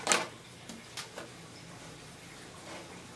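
A few light clicks and knocks as the metal back tray and plastic panels of an LCD monitor's backlight are handled and separated, the loudest about three quarters of half a second in, then only faint handling.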